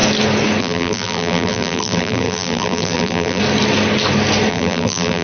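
Lay's potato chips crunching as they are chewed and picked from a bowl: a few short, crisp crackles, spread irregularly over a steady low hum.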